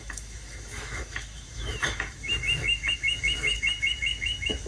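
A bird chirping: a quick, even run of about a dozen short high chirps, about five a second, starting about halfway through and lasting a little over two seconds. A few faint clicks come before it.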